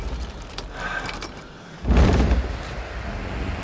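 Engine drone of a twin-engine propeller plane. A sudden loud rush of noise comes about two seconds in and settles into a steady drone.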